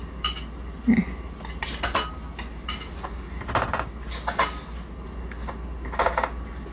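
A metal spoon clinks and scrapes against a ceramic bowl as an egg mixture is poured out, then a silicone spatula stirs thick zucchini batter in a plastic mixing bowl. The sound is irregular light clinks and taps.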